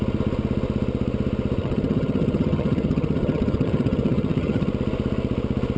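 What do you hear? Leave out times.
Enduro dirt bike engine ticking over with a steady, even beat.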